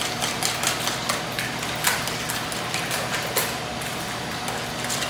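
A whisk beating eggs and milk in a large mixing bowl, clicking rhythmically against the bowl's sides.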